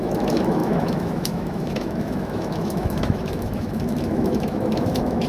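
Outdoor ambient noise: a steady rushing hiss with many light crackles scattered through it, starting just after a brief silence.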